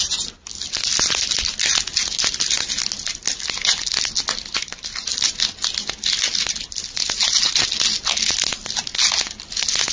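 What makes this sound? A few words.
plastic wrapper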